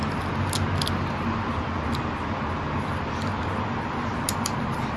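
Small plastic Lego pieces clicking and tapping now and then as they are handled and fitted back together, over a steady low hum.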